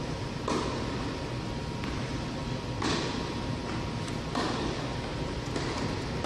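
Tennis ball struck back and forth with rackets in a rally, four sharp hits one and a half to two and a half seconds apart, echoing in a large indoor tennis hall.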